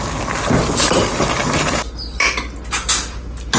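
Utensils knocking and scraping against a stainless steel pot as pasta is stirred and ladled out: a few sharp clinks over a steady hiss that stops about halfway through.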